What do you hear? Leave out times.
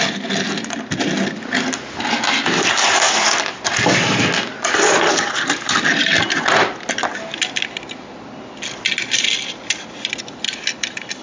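Plastic toy pieces being handled: irregular clicks, clacks and light rattles.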